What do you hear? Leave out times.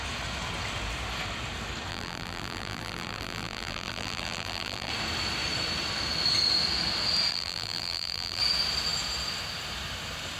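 Vintage railway coaches and wagons of a train pulling out of a station, rolling past on the rails with a steady rumble.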